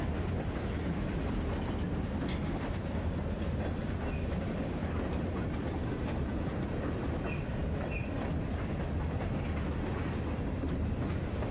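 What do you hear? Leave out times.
Freight cars, covered hoppers and gondolas, rolling slowly past close by: a steady rumble with wheel clatter over the rail joints.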